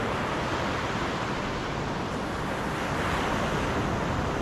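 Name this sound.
car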